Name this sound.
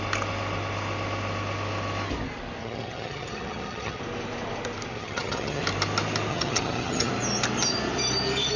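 truck engine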